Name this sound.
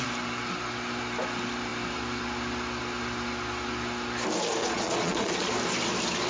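water faucet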